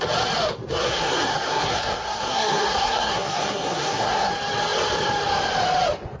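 A boat crane's winch motor whining at a steady pitch. It starts briefly, stops under a second in, then runs for about five seconds before winding down near the end.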